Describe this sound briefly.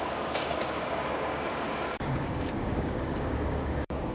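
Running noise from inside a moving tram, a low rumble that changes abruptly several times as short clips are cut together.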